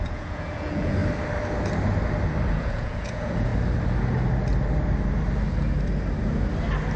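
Wind rushing over the on-board camera microphone as a Slingshot ride capsule swings and tumbles on its bungee cables: a steady, deep rush of noise with a few faint ticks.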